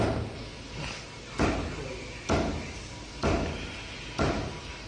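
Meat cleaver chopping a large fish into pieces on a wooden block: six heavy strikes, about one a second.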